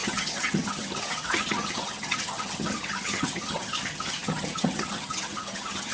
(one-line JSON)
{"title": "Rumelange, Luxembourg - Underground mine xylophone", "date": "2016-01-31 08:00:00", "description": "In an underground mine, a natural xylophone sound. Water is falling on thin wafers of calcite. This makes this amazing delicate sound.", "latitude": "49.47", "longitude": "6.00", "altitude": "426", "timezone": "Europe/Luxembourg"}